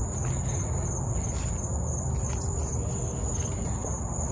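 Crickets trilling steadily at a high pitch, over a low rumble from the handheld camera being moved about.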